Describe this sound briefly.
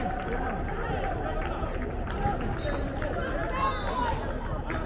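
Many overlapping, indistinct voices of youth soccer players and sideline spectators calling and shouting, some of them high children's voices, over a steady background murmur.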